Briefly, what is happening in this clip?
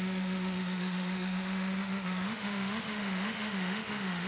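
Diesel pulling truck's engine under full power on a pull. It holds a steady high-revving note.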